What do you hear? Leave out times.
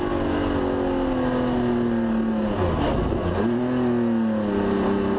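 1973 BMW CSL Group 2 race car's straight-six engine at full racing pace. Its pitch climbs and drops sharply several times as it shifts up through the gears.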